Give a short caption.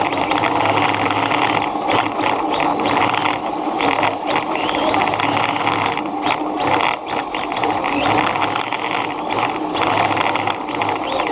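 Running noise of a radio-controlled car heard from a camera mounted on it: a steady rattling whir of motor, gears and tyres on pavement.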